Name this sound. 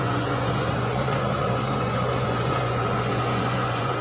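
excavator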